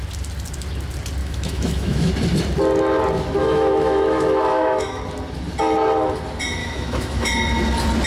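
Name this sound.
passenger train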